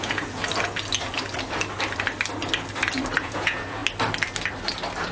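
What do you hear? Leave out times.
Hot oil sizzling and crackling in a wok, a dense run of fine pops over a steady low hum.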